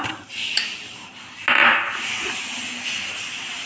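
A glass bowl knocking against a stainless steel mixing bowl as mashed potato is tipped in: a small click just under a second in, then a louder clink with a faint high ring about two seconds in.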